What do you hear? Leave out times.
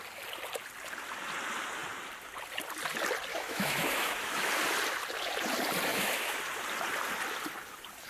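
Small sea waves lapping and washing over a pebble beach.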